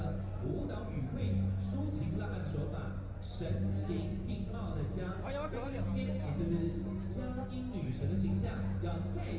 Traditional temple festivals, Binaural recordings, Zoom H6+ Soundman OKM II
Zhongzheng District, Taipei City, Taiwan